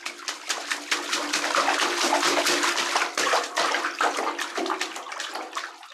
A fish approaching with a fade in
Foleyd in my bathtub with some unfortunate echo